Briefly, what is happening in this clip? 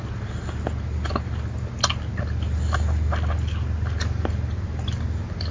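Someone chewing and biting a crunchy snack close to the microphone: scattered irregular crunches and mouth clicks over a steady low hum.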